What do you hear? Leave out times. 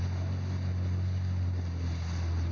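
Jet ski engine running at low speed, with wind on the microphone and water noise.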